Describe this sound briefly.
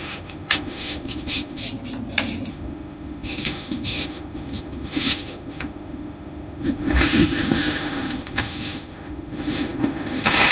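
A sheet of origami paper being folded by hand: intermittent rustling and crinkling as it is creased and smoothed.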